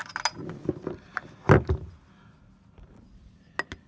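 Handling noise of a small M42-to-Canon EOS lens adapter and its plastic body cap: a run of light clicks and clinks, a louder knock just under two seconds in, and one more sharp click near the end.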